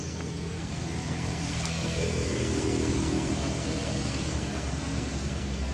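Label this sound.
vehicle engine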